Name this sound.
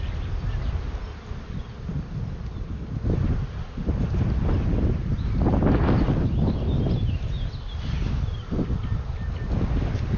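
wind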